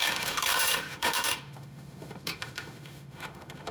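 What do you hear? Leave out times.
Knocks and clatter at a vending machine's delivery door as a drink is taken out.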